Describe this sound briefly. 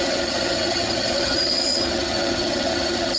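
A ring-turning lathe runs steadily, its motor humming, while a cutting tool turns the outer face of a sterling silver (925) ring into a domed profile.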